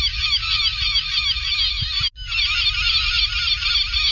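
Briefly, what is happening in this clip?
A dense flock of gulls calling without pause, many short harsh calls overlapping.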